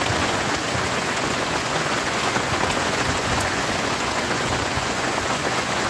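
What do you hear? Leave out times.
Steady rain falling.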